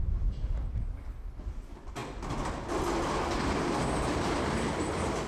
Renovation work in Gdansk's old city centre: Sliding down rubble through a huge plastic tube from the 5th floor.
Gdańsk, Poland, 28 September